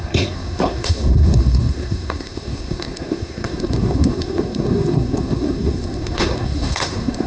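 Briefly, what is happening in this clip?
Cookware being handled at a large metal wok: scattered sharp metal clinks and knocks as the lid comes off and oil is poured in and spread.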